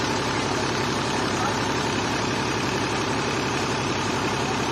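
Engine driving a newly bored tubewell's pump, running steadily at an even beat, with water gushing out of the outlet pipe into an earth channel.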